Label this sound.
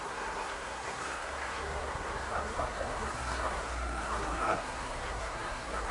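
outdoor ambience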